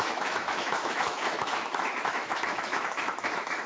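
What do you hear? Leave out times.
Audience applauding.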